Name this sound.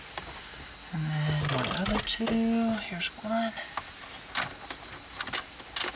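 screws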